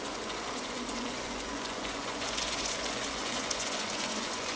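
Sliced onions frying in oil in a wok, a steady sizzle with fine crackling, with a dollop of garlic paste just added on top. It cuts in abruptly at the start.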